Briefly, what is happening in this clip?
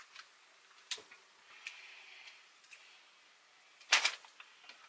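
Sharp plastic and metal clicks from hands working a Philips N2234 cassette recorder's tape mechanism, with the cassette being taken out. A few single clicks come first.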